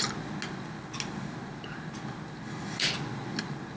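Hands tapping and brushing together while signing: a few soft clicks and one sharp clap about three seconds in.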